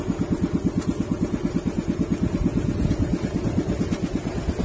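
Small inboard engine of an outrigger boat (bangka) running steadily under way, chugging at about nine beats a second.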